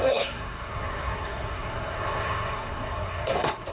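A metal smoke-generator canister being shifted on a concrete floor, knocking and clinking, with a quick cluster of sharp clanks about three and a half seconds in.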